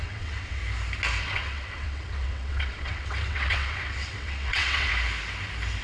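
Ice hockey play on a rink: skate blades scraping and hissing on the ice, broken by sharp clacks of sticks and puck, one a little over half a second in and a louder one nearly four and a half seconds in, over a steady low hum.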